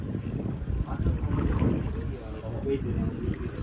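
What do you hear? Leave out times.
Wind buffeting the microphone aboard a boat at sea, with water moving against the hull.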